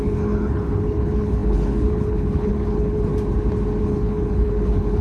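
Boeing 737 MAX 8 taxiing, heard from inside the cabin: a steady low rumble and even noise with a constant hum from its CFM LEAP-1B engines at low thrust.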